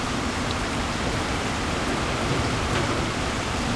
Soundscapes > Nature
Heavy Rain Downpour
Recorded during the rain of Cyclone Alfred, March 2025, Brisbane, Australia. Heavy rain with dripping onto outdoor brick surface and roof.